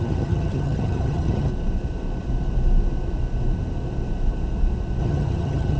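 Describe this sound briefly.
Graphite No. 2 pencil shading dark on paper in repeated back-and-forth strokes: a continuous rubbing noise that swells and dips with the strokes, over a low rumble and a faint steady high whine.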